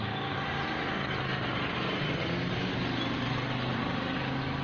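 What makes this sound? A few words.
traffic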